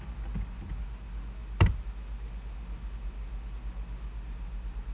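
Computer keyboard typing: a few light key taps, then one sharp key press about two seconds in, over a steady low hum.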